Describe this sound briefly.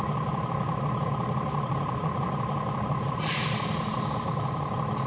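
Cummins ISL9 diesel engine of a NABI 40-foot transit bus running steadily with its engine fans on, heard from on board.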